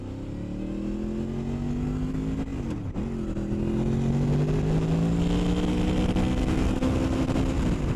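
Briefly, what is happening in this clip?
Honda VFR800 Interceptor's VTEC V4 engine running steadily at low revs.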